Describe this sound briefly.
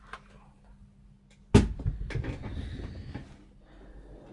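Handling noises: scattered sharp clicks and taps.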